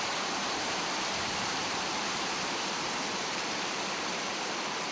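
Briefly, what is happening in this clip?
Water rushing steadily down a steep concrete irrigation chute over rocks.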